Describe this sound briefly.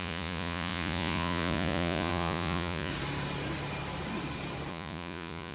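A motor vehicle engine passing.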